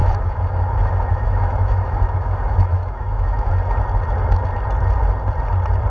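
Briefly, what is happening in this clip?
Steady wind buffeting and riding rumble on a handlebar-mounted GoPro's microphone as a bicycle rolls along a paved path, with a few sharp clicks from bumps and rattles.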